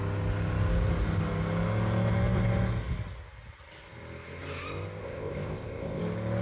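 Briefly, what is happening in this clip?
A motor engine running steadily, its pitch drifting slowly up and down.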